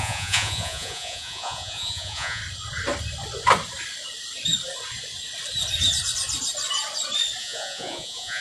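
Fine charcoal ash shaken through a metal mesh strainer into a plastic tub with a soft hiss, then a few sharp taps, then hands scooping and squeezing dusty ash-and-sand mix with an irregular rustle.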